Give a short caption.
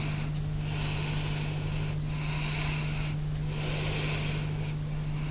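A person breathing heavily close to the microphone.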